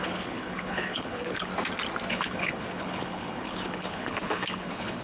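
People eating snails and shellfish: scattered light clicks and taps of shells and spoons, with chewing, over a steady low hum.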